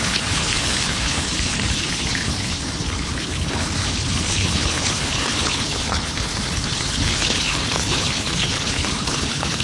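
Whole pomfret shallow-frying in hot oil on a large flat tawa: a steady, loud sizzle with scattered crackles, breaking out suddenly as the fish is laid into the oil.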